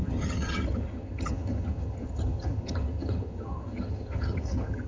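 A person quietly chewing a mouthful of dried fish, with a sharp click just under a second in and a softer one shortly after.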